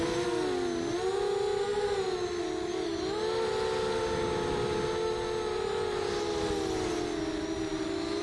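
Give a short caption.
Racing quadcopter's electric motors and propellers whining, heard from its onboard camera: several close tones that rise and fall together as the throttle changes.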